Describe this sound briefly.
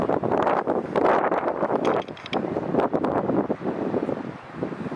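Wind buffeting the microphone in loud, irregular gusts.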